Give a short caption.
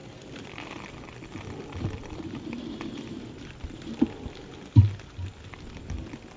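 Water mister spraying a fine stream into a glass terrarium, with water spattering and running down the glass.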